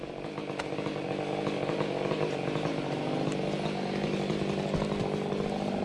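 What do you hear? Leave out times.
Stihl MS 500i chainsaw running at full throttle under load, buried in a cut through a thick pine trunk.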